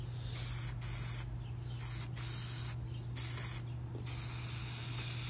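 Aerosol can of 3M headliner spray adhesive hissing in a string of short spray bursts, then one longer spray near the end, laying a web of glue over the headliner foam.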